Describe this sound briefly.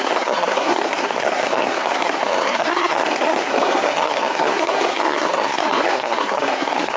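Heavy rain falling steadily on grass and leaves, a dense even hiss.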